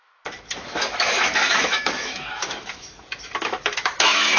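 Metal clinking and clattering of hand tools and parts being handled in a truck's engine bay, many quick knocks and clicks over a rough noise that grows louder near the end.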